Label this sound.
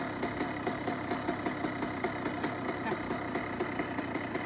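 motorcycle engine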